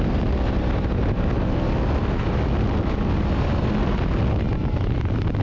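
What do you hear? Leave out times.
Ducati S4RS's L-twin engine under hard acceleration, its pitch climbing and falling back several times as it is revved through the gears.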